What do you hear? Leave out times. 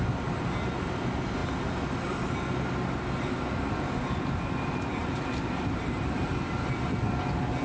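Metra bilevel commuter train standing at the station with a steady diesel drone.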